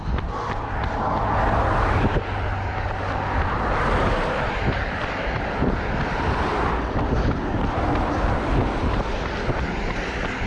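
Road traffic passing close by: a steady low rumble of engines and tyre hiss that swells and fades every few seconds.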